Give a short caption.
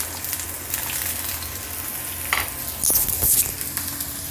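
Chopped onions frying in hot soybean oil in a black wok: a steady sizzle dotted with small pops, with a few sharper clicks.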